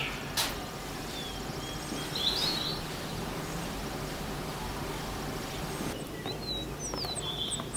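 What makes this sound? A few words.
bird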